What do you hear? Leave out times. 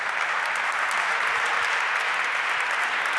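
Audience applauding.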